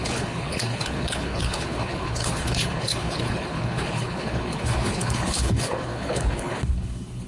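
Squirrel monkey chewing a crunchy treat: faint, sharp crunching clicks at irregular intervals over a low steady hum.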